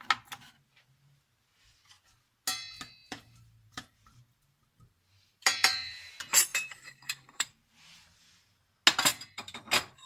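A spoon clinking and scraping against a stainless steel saucepan as sliced onion is stirred in oil: a few sharp knocks that ring briefly, the loudest about five and a half and nine seconds in.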